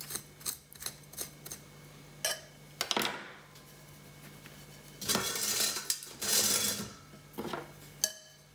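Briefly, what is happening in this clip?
Metal kitchen knife scraping and clinking against the inside of a glazed ceramic planter as it pries a cactus root ball out of dry potting soil: many small clicks.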